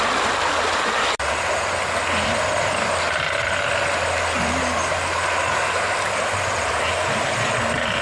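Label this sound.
water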